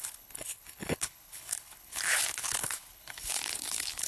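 Crinkling and scraping noises close to the microphone, in several short bursts of uneven length, the longest about two seconds in and again about three and a half seconds in.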